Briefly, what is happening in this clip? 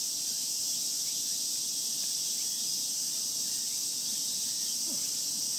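Steady insect chorus: a continuous high-pitched drone that does not change, with faint scattered sounds beneath it late on.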